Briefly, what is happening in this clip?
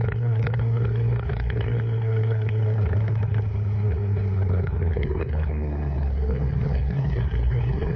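Yamaha VMAX 1700's V4 engine heard from on board, pulling through a run of bends.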